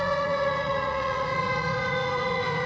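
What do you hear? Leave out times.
Fire engine sirens.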